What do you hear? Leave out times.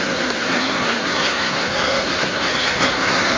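OO gauge model train locomotives running on the track: a steady electric-motor whine with wheels clicking over the rail joints.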